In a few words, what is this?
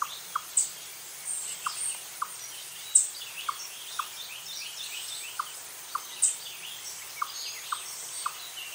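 chipmunk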